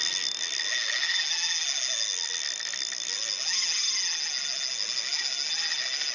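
Drag of a Shimano Ci4 spinning reel screaming in a steady high-pitched whine as a hooked fish runs and strips line off the spool.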